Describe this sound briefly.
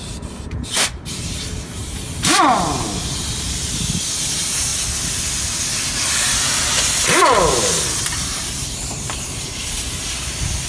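Hand work on an Isuzu truck's rear drum-brake shoes and springs.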